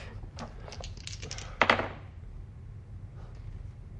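Two twenty-sided dice rolled for a check with advantage, clattering on the table: a few light clicks and knocks over the first two seconds, the loudest near two seconds in.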